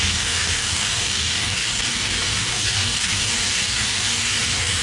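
Chicken thighs searing in hot oil in a pan, with a steady sizzle.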